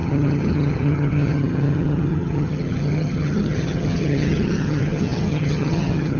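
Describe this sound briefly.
Honda CRF110F pit bike's small single-cylinder four-stroke engine being ridden hard, its pitch climbing and dropping again and again as the throttle is opened and closed and the gears change, with wind rush on the microphone.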